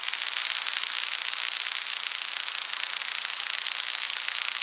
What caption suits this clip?
electric crackle buzz high tension powerline hydro dam
recorded with Sony PCM-D50, Tascam DAP1 DAT with AT835 stereo mic, or Zoom H2
hydro, electric, crackle, dam, powerline